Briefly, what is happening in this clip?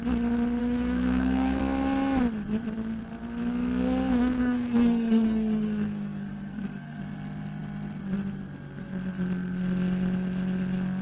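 600 cc supersport racing motorcycle engine at high revs, heard from the bike's onboard camera with wind rush.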